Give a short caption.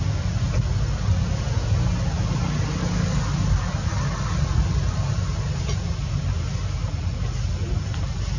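Steady low outdoor rumble with faint, indistinct voices and occasional small clicks.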